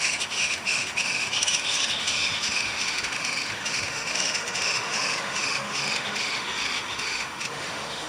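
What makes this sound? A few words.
woodpecker nestlings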